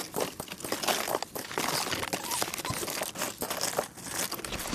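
Plastic rustling and crinkling as trash is rummaged through by hand: a dense, irregular run of small crackles.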